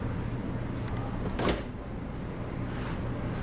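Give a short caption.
Steady low hum of restaurant kitchen equipment.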